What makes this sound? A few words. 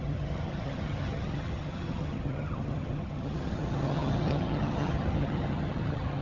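wind and surf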